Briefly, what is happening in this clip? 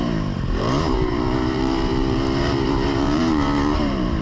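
Dirt bike engine revving up and falling back again and again as the bike is ridden over a motocross track, the throttle opened and closed through the turns and bumps.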